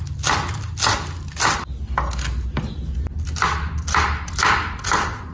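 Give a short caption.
Chef's knife cutting on a bamboo cutting board: first slow, scattered strokes slicing through a sausage.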